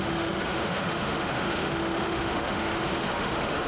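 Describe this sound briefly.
Waste-plant machinery running steadily: an even mechanical noise with a faint hum.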